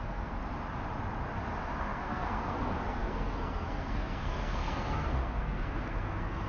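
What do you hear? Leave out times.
Road traffic: cars driving past one after another, each swelling and fading.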